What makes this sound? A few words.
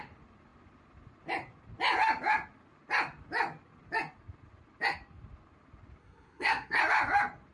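dog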